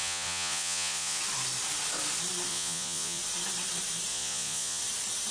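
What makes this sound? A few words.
sizzling pot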